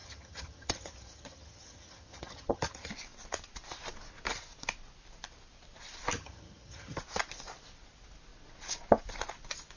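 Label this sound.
cards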